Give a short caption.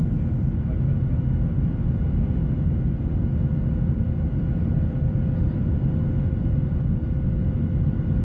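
Steady cabin noise of a Boeing 737-800 in flight, heard from a window seat behind the wing: a deep, even rumble of the CFM56 engines and airflow, with a few faint steady whining tones above it.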